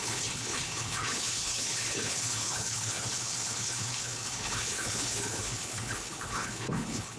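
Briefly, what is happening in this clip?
Stir-fried tempeh and chillies sizzling in a wok with the stove just switched off, the hiss fading as the pan cools. Now and then a spatula scrapes and knocks against the wok as the food is scooped out.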